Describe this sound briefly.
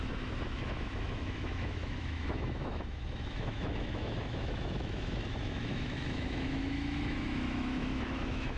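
KTM 890 Adventure's parallel-twin engine running under way, with wind rushing over the microphone. The engine note rises and falls.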